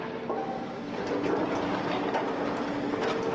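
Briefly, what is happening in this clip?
Liebherr R930 demolition excavator working with a hydraulic demolition shear: engine and hydraulics running under load, with a whine that comes and goes at two pitches, over continual clattering and crashing of falling metal and concrete debris.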